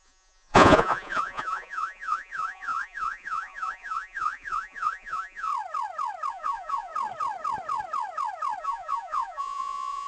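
A sudden loud crash, then a car alarm sounding. The alarm warbles up and down about three times a second, switches to a quick run of falling sweeps, then holds a steady tone, and it cuts off abruptly near the end.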